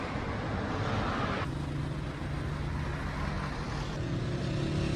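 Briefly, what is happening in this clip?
Road traffic on a city avenue: cars and motorbikes driving past.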